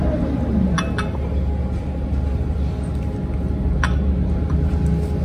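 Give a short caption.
Chopsticks clicking lightly against a ceramic noodle bowl a handful of times, over a steady low background hum.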